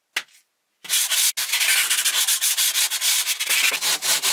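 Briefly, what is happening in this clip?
Pink foam core being hand-sanded with P180 sandpaper: dry scratchy rubbing in quick strokes.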